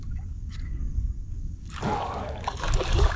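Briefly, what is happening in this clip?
A hooked redfish splashing at the water's surface beside a boat.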